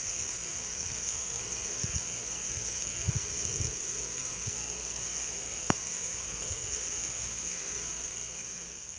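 A steady, high-pitched chorus of insects, with a single faint click about five and a half seconds in; the sound fades away near the end.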